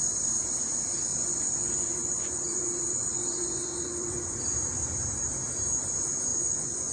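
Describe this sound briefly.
Dense chorus of crickets trilling, a steady high-pitched sound that holds throughout.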